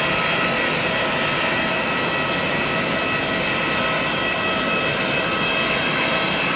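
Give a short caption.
Business-jet turbofan engines whining at low power while taxiing: a steady high whine over a rushing hiss.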